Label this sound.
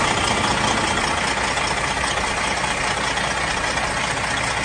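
truck engine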